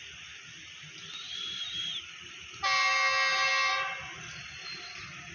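Horn of an approaching Pakistan Railways GE U40 diesel-electric locomotive, sounded once as a single loud blast of about a second and a half that starts sharply about halfway through. A steady background hiss runs under it.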